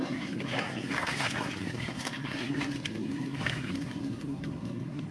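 Shallow muddy water splashing and sloshing as hands work through mud and straw and catfish move in the puddle, with many short splashes throughout.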